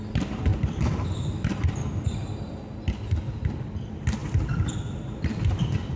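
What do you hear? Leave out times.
Indoor volleyball rally: a string of sharp knocks as players strike the ball and land on the wooden court, with short high squeaks from sneakers on the floor.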